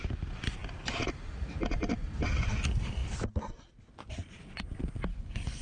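Handling noise from a handheld camera being swung around: a run of irregular knocks and rubbing clicks over a low rumble, dropping briefly about three and a half seconds in.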